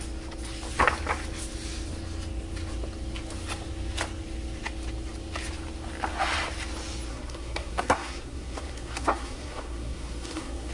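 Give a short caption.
Paper book pages being turned and smoothed by hand: scattered soft rustles and flicks, over a faint steady electrical-sounding hum.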